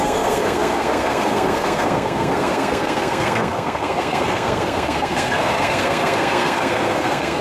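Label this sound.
freight train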